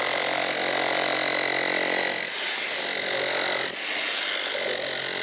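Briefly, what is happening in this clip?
Electric demolition hammer with a chisel bit chipping bricks out of the base of an old brick wall, running steadily with a motor whine over the rapid hammering.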